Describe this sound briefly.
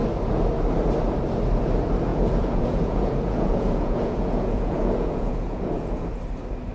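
Steady urban rumble, with a large vehicle passing close by.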